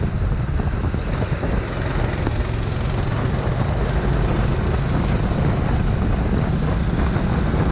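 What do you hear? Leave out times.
A racing kart's engine running at speed, mixed with heavy wind noise on the onboard camera's microphone, steady in level throughout.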